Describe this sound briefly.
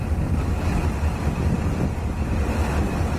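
Diesel locomotive running with a steady, heavy low rumble, mixed with wind noise on the microphone.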